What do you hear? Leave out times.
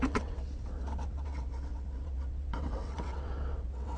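A small plywood box is handled while glue is squeezed from a plastic bottle along its seams: light scratching, rubbing and small taps.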